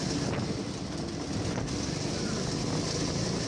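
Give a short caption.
Go-kart's small engine running steadily as the kart drives along a dirt road, mixed with constant road noise.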